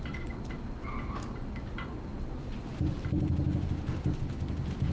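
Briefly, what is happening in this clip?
Papillon puppy at play with a hand.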